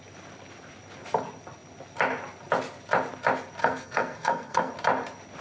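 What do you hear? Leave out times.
Knife chopping on a wooden cutting board: a single knock.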